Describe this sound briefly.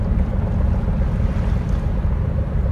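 Steady low rumble of a motor barge's engine under way on the river, with faint steady engine tones above it. Wind buffets the microphone.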